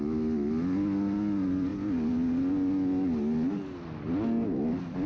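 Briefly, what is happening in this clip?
Yamaha YZ250F's 250cc single-cylinder four-stroke engine, picked up by a helmet camera, revving up and falling back again and again as the bike is ridden hard around a motocross track.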